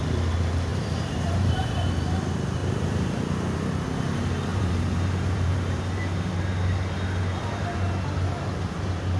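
Street noise: a steady low rumble of vehicle engines and traffic, with faint voices in the background.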